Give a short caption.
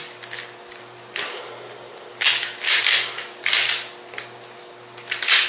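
Dayan Guhong 3x3 speed cube being turned fast by hand: rapid runs of plastic clicking and clacking in bursts, broken by short pauses.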